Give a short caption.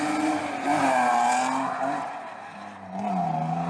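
Rally car engine revving hard and changing gear at speed, its pitch rising and falling.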